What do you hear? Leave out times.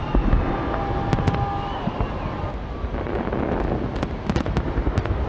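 Fireworks display: a continuous rumble of aerial shell bursts with many sharp bangs scattered irregularly throughout.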